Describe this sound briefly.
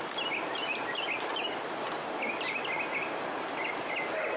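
Ratchet wrench clicking in quick bursts of short back-and-forth strokes as a nylon-insert lock nut is tightened onto a bolt.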